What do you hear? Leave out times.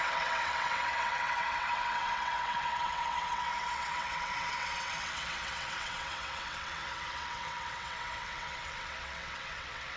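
Diesel locomotive engine sound from the LokSound decoders of an HO scale five-unit BNSF locomotive lashup as the train runs.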